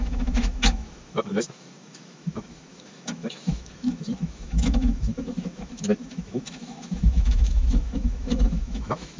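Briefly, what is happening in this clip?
Metal parts and hand tools handled while a mudguard stay is bolted onto a Solex 3300 moped frame: scattered clicks and knocks.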